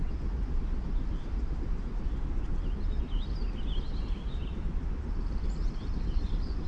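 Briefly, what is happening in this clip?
A steady white-noise bed, heaviest in the deep low end.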